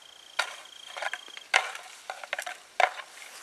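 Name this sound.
branches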